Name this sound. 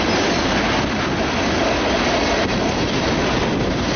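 freight train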